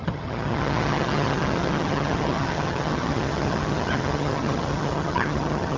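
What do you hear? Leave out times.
Surf breaking on a sandy beach, with wind rushing on the microphone.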